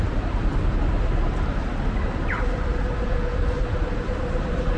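Steady city background noise with a low rumble. About two and a half seconds in, a short falling squeak sounds, and then a steady hum sets in.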